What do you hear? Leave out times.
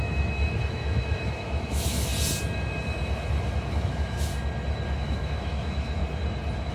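Diesel freight train passing close by: the trailing EMD SD75I and GE ET44AC locomotives rumble past with a steady high whine.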